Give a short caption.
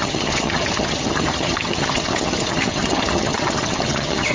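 A thin stream of water pouring from a small tube and splashing onto a mud-covered toy auto-rickshaw and wet sand, a steady spattering trickle.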